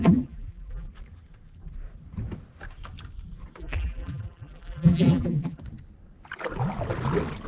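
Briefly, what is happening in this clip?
Canoe being paddled.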